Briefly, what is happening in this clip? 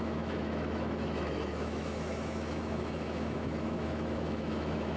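Kaishan KL511 top-hammer hydraulic drill rig running at drilling work: a loud, steady machine noise of its power pack under the rapid rattle of the Montabert HC170 hydraulic rock drill.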